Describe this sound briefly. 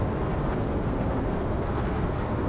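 Engine of a moving vehicle, recorded on board, running steadily under a constant rush of wind over the microphone.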